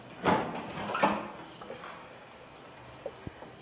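Rear engine lid of a Volkswagen Beetle being unlatched and lifted open: two short rattling handling sounds about half a second and a second in, then a couple of faint clicks near the end.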